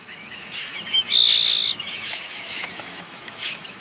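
Grassland sparrow (cachilo ceja amarilla) singing: a short, very high note, then a steady high note held for about half a second, a little over a second in. Other thin high chirps and insect calls sound throughout.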